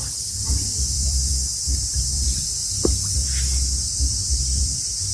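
Outdoor ambience: a steady high insect hiss over a gusting low rumble of wind on the microphone, with one brief chirp about three seconds in.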